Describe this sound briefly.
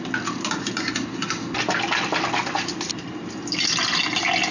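A metal spoon clicking and knocking against a plastic blender cup as yogurt is spooned in.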